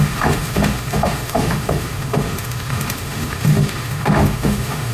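Wooden spoon stirring rice that is toasting in butter and oil in a stainless steel pan: a steady sizzle with a scrape at each stroke, about two a second, the loudest about four seconds in.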